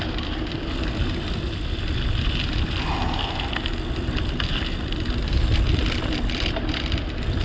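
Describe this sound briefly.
Mountain bike riding over a rough trail: a steady rumble of tyres on stones and the bike rattling.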